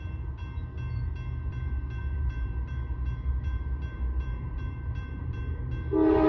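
Railroad grade-crossing bell ringing in an even, rapid rhythm, about two and a half strokes a second, over a low rumble. About six seconds in, a freight locomotive's multi-chime air horn starts blowing loudly, holding a steady chord.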